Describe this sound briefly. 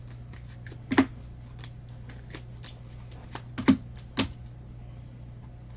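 Trading cards in clear rigid plastic holders clicking and tapping against each other as they are handled and stacked by hand.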